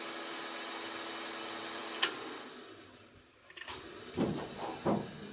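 Steady hum of an EMD GP10 locomotive's fuel priming pump, ending in a sharp click a little over one and a half seconds in. After a short lull, the locomotive's diesel engine is cranked, giving loud low chuffs a little under a second apart.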